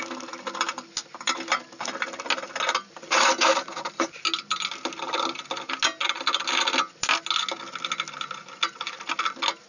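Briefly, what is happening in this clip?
Metal clinks, taps and knocks as a magnetron is handled and lifted out of a dismantled microwave oven's sheet-metal housing.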